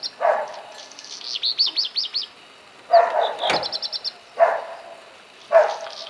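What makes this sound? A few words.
bird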